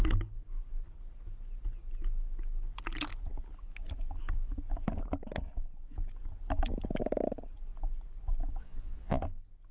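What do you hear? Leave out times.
Action camera in its waterproof housing being handled and dunked in pond water.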